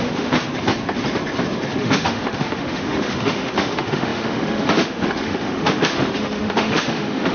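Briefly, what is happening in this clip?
Steam locomotive working a train.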